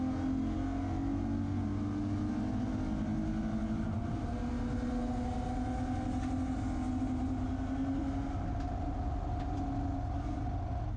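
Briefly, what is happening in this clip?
BMW E36 Spec3 race car's straight-six engine heard from inside the cabin under hard acceleration, its pitch climbing through the revs and dropping back at each of several upshifts.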